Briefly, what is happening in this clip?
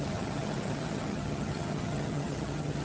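Steady rushing noise of typhoon rain and wind.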